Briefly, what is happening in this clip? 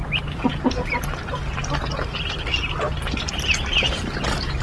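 Ducklings peeping in short, high, repeated calls while they feed on water spinach.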